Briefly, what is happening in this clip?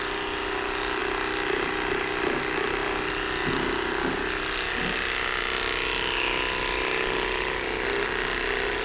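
Cordless electric pet clippers running steadily while they are worked through a small dog's coat.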